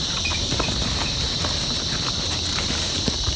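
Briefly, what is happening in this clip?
Crickets or other insects chirring steadily in a high, even drone, while leaves and vines rustle and crackle with scattered clicks as bitter gourds are picked by hand.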